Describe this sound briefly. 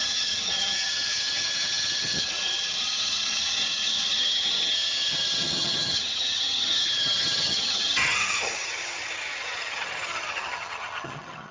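Corded drill driving a circular-saw converter attachment, its blade cutting through 12 mm plywood and shaking heavily. The drill vibrates so much that the cut comes out crooked.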